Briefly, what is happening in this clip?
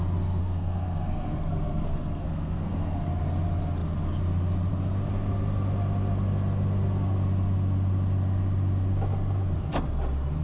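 Caterpillar 938G wheel loader's diesel engine running under load, its pitch shifting as the machine works. A few sharp knocks cut through.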